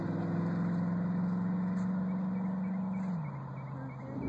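A 1993 Chevrolet Corvette's LT1 V8 running steadily under throttle as the car drives away along the track. Its note drops a step in pitch about three and a half seconds in and grows a little quieter.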